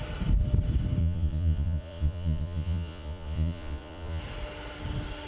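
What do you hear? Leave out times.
Air India Boeing 747 jet airliner's engines running, a strong low rumble that rises and falls, with faint steady whining tones above it.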